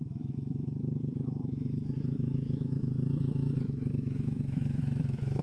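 Small motorcycle, loaded with timber planks, running at low speed as it comes up the dirt track and passes close by. Its engine chugs steadily and grows louder toward its nearest point, about three and a half to four and a half seconds in.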